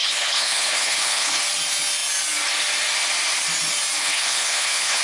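Angle grinder grinding fiberglass at the edge of a boat hull, a loud steady grinding hiss that starts suddenly and cuts off just before the end.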